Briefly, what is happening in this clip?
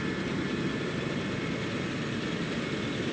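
Claas Lexion combine harvester running while cutting and threshing wheat.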